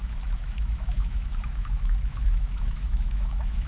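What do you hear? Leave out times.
Creek water flowing and trickling through a corrugated metal flood culvert, a steady rush with a heavy low rumble under it and small scattered drips.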